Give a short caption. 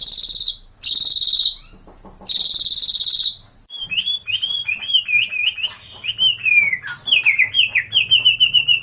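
White-rumped shama (murai batu) singing.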